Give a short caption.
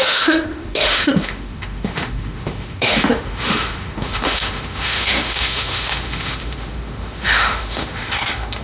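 A few short, sharp rustles and knocks.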